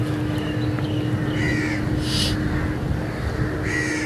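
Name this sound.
crow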